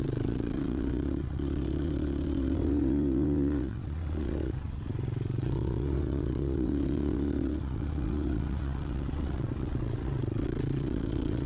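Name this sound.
dirt bike engine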